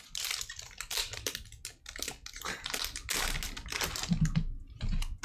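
Foil wrapper of a 2021 Panini Contenders football card pack crinkling in the hands as it is opened and the cards are pulled out, a rapid run of irregular crackles.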